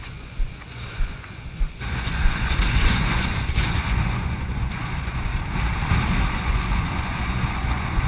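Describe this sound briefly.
Wind buffeting an action-camera microphone in a steady low rumble and hiss.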